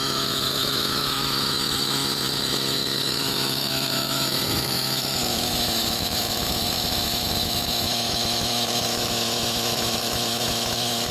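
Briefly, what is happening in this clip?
Alpha .28 two-stroke nitro engine of a VRX-2 1/8-scale RC buggy idling.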